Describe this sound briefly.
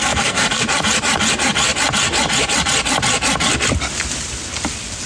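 Hand saw cutting through the woody stem of a Sageretia (sparrow plum) shrub near its base, in rapid back-and-forth strokes.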